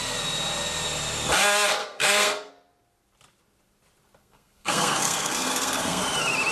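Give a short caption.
Cordless drill driving a 7/8-inch Milwaukee Hole Dozer bi-metal hole saw through the thin sheet-metal lid of a dust collector drum.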